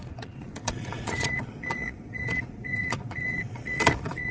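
Warning chime of a 2008 Scion tC beeping steadily, about twice a second, starting a little over a second in, with the driver's door open. Sharp clicks and knocks of handling inside the cabin sound between the beeps, the loudest about four seconds in.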